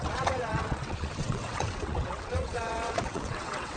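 Dragon boat moving under paddle: a steady rush of wind on the microphone and water noise, with two short calls from the crew, one about half a second in and one about three seconds in.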